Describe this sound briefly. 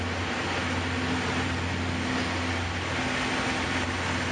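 Train of 12-series passenger coaches behind an EF60 electric locomotive rolling slowly past.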